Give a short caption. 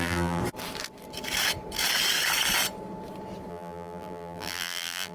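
Hand concrete finishing tools, a steel trowel and an edger, scraping and rubbing over wet concrete in repeated strokes.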